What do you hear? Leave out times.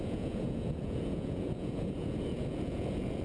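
Suzuki DR-Z400S single-cylinder four-stroke engine running under load on a dirt trail, its revs rising and falling with the throttle, heard from a helmet-mounted camera.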